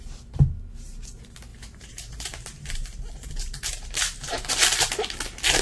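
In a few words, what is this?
card pack wrapper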